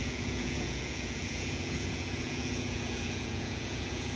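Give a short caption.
Large passenger ferry Salvia Maru's engines and propellers running steadily as it manoeuvres in to berth. It makes a continuous hum with two steady tones over a low rumble.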